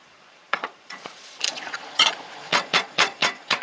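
Fork beating eggs in an enamel bowl: a few scattered clicks, then, past halfway, a quick run of about five clinks of the fork against the bowl, roughly four a second.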